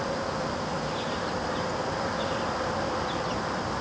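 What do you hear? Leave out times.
Steady outdoor ambience: an even buzzing hum with one constant droning tone, and faint, scattered bird chirps.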